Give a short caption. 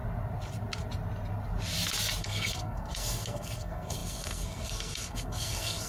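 A square sheet of origami paper being handled and folded, with irregular crisp rustles and scrapes as fingers slide over the paper and press along the crease. A steady low hum sits underneath, and the sound starts after a moment of total silence.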